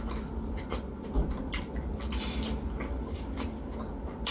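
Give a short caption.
A person chewing and eating jjajangmyeon noodles with tomato and pork close to the microphone. The chewing is soft and wet, with frequent sharp, irregular mouth clicks.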